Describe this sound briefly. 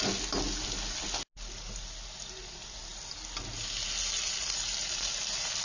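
Onions, chillies and spices frying in oil in a metal kadai, with a perforated metal skimmer scraping and clicking against the pan as it stirs.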